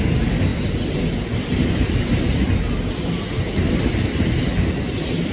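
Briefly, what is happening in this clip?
A train passing on the nearby railroad: a heavy rumble with high, steady wheel squeal.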